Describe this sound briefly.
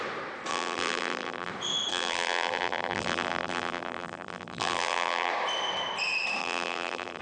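Squash rally: the ball is struck by rackets and smacks the walls, with sneakers squeaking on the wooden court floor. The impacts echo in the enclosed court.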